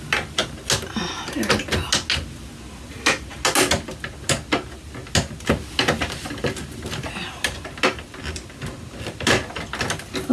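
Hard plastic pieces of a Frozen 2 Arendelle Castle toy dollhouse being handled, slid and snapped together: scattered sharp clicks and knocks, with louder snaps about three and a half seconds in and again near the end.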